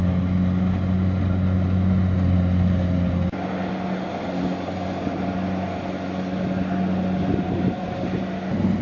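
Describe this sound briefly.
Kubota DC70 combine harvester's diesel engine running steadily under load as it cuts and threshes rice.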